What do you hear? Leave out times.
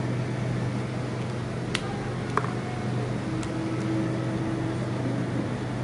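Steady low hum of background room noise.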